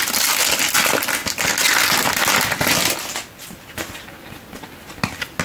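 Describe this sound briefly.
A foil Panini World Cup 2018 trading-card sachet being torn open and crinkled by hand.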